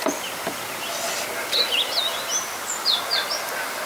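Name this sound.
knife cutting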